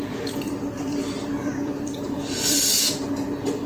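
Close-up eating sounds of fingers working rice and fish curry on a plate, with small clicks, over a steady low hum. A brief, loud hiss comes about three seconds in.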